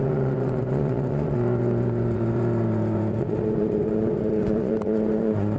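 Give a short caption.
Yamaha MT-09's inline three-cylinder engine running through a Yoshimura R55 slip-on exhaust while riding.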